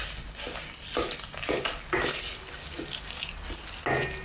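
Pepper paste frying in olive oil in a stainless steel pot, sizzling while a wooden spoon stirs it. The spoon scrapes and knocks against the pot several times, loudest near the end.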